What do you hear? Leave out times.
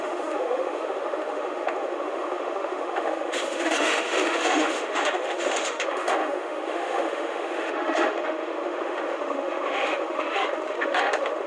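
JCB backhoe loader's diesel engine running steadily as the backhoe digs soil, with scattered clanks and knocks from the arm and bucket.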